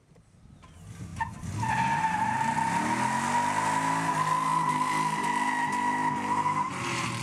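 A 2001 Chevy S-10 Xtreme with a swapped-in C5 Corvette LS1 5.7-litre V8 revs up hard as it launches. Its rear tires spin and squeal steadily for about five seconds, then the sound eases off as the truck pulls away.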